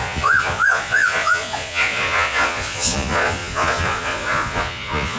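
Goldendoodle puppy giving four short, high whimpers in quick succession about half a second in, then rustling on the blanket as it shuffles about.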